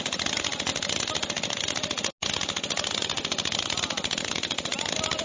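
A passenger boat's diesel engine running steadily, its exhaust a fast, even chatter of pulses. The sound drops out for an instant about two seconds in.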